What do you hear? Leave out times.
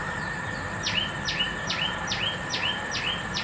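Outdoor ambience of steadily buzzing insects, with a bird calling.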